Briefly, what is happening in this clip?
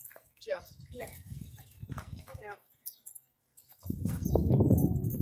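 Domestic goat bleating in several short, wavering calls while being haltered.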